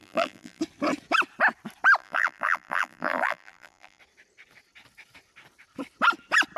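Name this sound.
dog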